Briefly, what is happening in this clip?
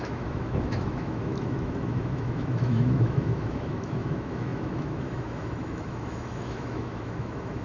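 Amtrak Crescent passenger train heard from inside the coach: a steady low rumble of the train running on the rails, with a few sharp clicks and knocks.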